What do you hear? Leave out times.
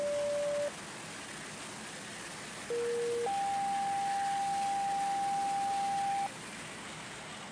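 Fire dispatch two-tone sequential paging tones heard over a radio scanner.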